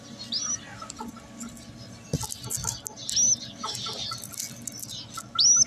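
A young pigeon squab squeaking while being handled: about five short, high chirps, each rising then falling, two of them close together near the end, with faint ticks and rustles between.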